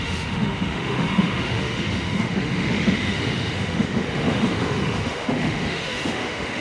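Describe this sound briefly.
JR West electric commuter train running past on the near track.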